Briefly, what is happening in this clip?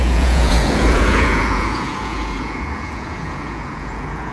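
Road traffic passing close by: cars and a minibus drive past one after another over a constant low rumble, each swelling and fading.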